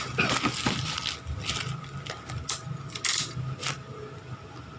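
A bubble-wrapped parcel and a utility knife being handled: a series of separate clicks and light knocks, the loudest a little past the middle, with faint rustling of the plastic wrap.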